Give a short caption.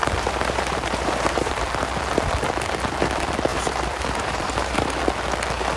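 Heavy rain pattering steadily on a tarp shelter overhead, a dense run of fine drop ticks.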